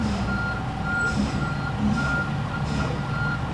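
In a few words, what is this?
backup alarm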